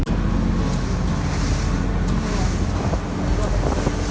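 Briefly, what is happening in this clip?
Fishing boat's engine humming steadily, with wind buffeting the microphone.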